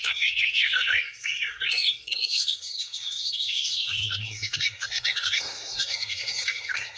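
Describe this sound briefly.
Many small cage birds in an aviary singing and chirping together: a dense, overlapping chorus of quick, high twitters and trills.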